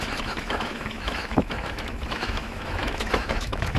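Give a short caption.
E-mountain bike being ridden: a steady rush of wind and tyre noise with irregular knocks and rattles from the bike.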